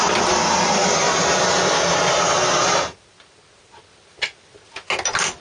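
A steady rushing hiss that stops abruptly about two and a half seconds in, followed by a few light clicks and knocks.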